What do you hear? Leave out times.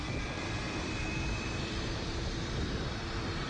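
KTM Freeride E-XC electric enduro bike pulling away and cruising, its electric motor whine gliding up in pitch as it gathers speed, under steady rushing wind on the helmet microphone.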